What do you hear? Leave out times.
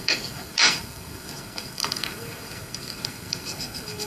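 Coloured pencil scratching on paper in rapid back-and-forth strokes as a drawing is shaded in, with a few sharp knocks.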